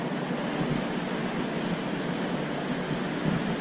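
Steady, even rushing hiss of background noise in an aquarium room, such as water circulation and air handling, with no distinct events.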